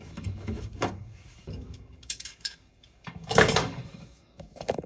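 Hands threading a corrugated gas flex line's brass fitting onto a furnace gas valve: scattered metal clicks and rubbing, with a louder scrape about three and a half seconds in.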